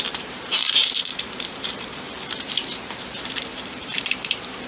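Small plastic action figures being handled: a brief scraping rustle about a second in, then a few small quick clicks of plastic near the end.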